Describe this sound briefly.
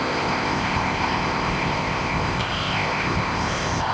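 HO scale model train running on the layout: a steady mechanical rumble with a thin steady whine above it.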